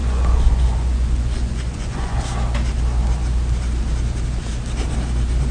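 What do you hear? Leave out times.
Waterman Hemisphere fountain pen's steel medium nib writing on paper: faint, irregular scratching of pen strokes as a line of handwriting is written, over a steady low hum.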